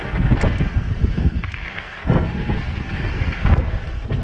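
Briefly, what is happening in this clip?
Wind buffeting the microphone of a mountain bike riding down a dirt flow trail, swelling and easing with speed. Tyre rumble and scattered knocks and rattles from the bike run beneath it.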